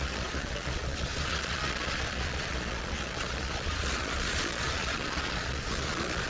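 Wind buffeting the microphone, a steady low rumble, over a soft outdoor hiss that swells and fades every couple of seconds.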